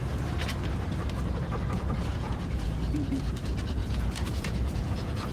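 Dogs panting, with a couple of short clicks about a second in and again past four seconds.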